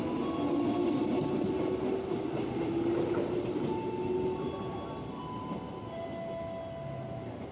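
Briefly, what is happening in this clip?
Electric commuter train running through the station at speed: a loud rumble with wheels clattering over the rail joints and a rising motor hum.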